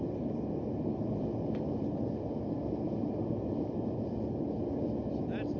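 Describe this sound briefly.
A mallet tapping a hot knife blank on a steel anvil to flatten and true it: a quick run of about a dozen light strikes.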